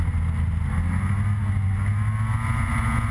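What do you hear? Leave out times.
Snowmobile engine running at speed along a snowy trail.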